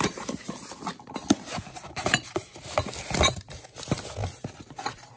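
Cardboard shipping box being opened and unpacked by hand: irregular rustling, scraping and crinkling with light knocks.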